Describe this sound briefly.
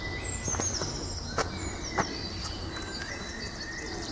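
Several songbirds singing in woodland, many short chirps and trills overlapping, over a faint steady low rumble, with a few sharp clicks scattered through.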